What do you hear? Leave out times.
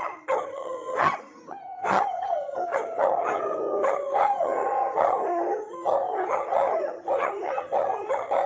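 Two dogs, a tan pit bull-type dog and a black-and-white dog, howling together. One long, low howl slowly slides down in pitch while the other dog's many short, falling howls and yips come over it again and again.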